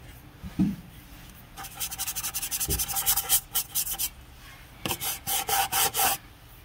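Small paintbrush scrubbing quickly back and forth over the rough stucco of a dollhouse porch base, a fast run of scratchy strokes about one and a half seconds in, then a shorter set of strokes about five seconds in.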